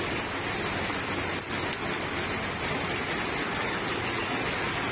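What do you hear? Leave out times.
Heavy rain and floodwater making a steady, even hiss.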